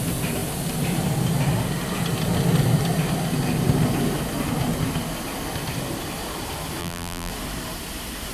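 Winson live-steam miniature Britannia class locomotive running past with steam hissing over a low rumble. The sound is loudest a few seconds in and fades as the engine moves away.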